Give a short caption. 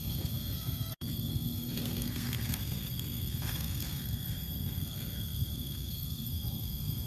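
Forest ambience: a steady high-pitched insect drone over a low rumbling background, with a few faint crackles of steps in dry bamboo leaf litter.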